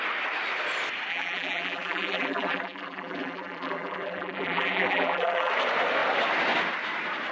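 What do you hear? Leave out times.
Jet noise from the Thunderbirds' F-16 Fighting Falcons flying overhead in formation.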